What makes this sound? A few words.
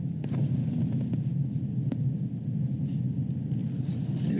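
rumble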